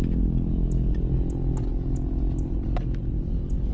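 A steady mechanical hum made of several low tones, with scattered light clicks over it and one sharper knock about three seconds in.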